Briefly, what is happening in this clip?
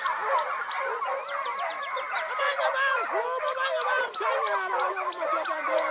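A pack of hunting dogs baying, yelping and howling at once in a dense, overlapping chorus that never stops: dogs in full cry on a chase.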